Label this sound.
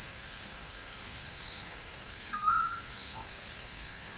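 insects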